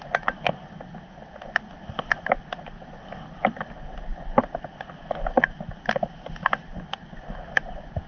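Water dripping after a rainstorm: scattered sharp drips and taps at irregular intervals, one or two a second, over a faint steady background.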